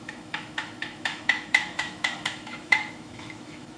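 Even, rapid ticking, about four sharp clicks a second, which stops about three seconds in.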